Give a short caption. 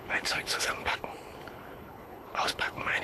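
A person whispering: two short whispered phrases.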